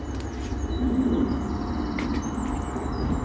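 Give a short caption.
Birds chirping and trilling outdoors in a series of short, high calls, over a steady low rumble.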